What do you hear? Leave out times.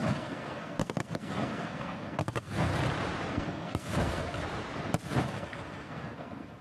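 Aerial fireworks display.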